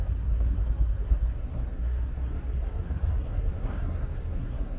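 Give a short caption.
Street traffic.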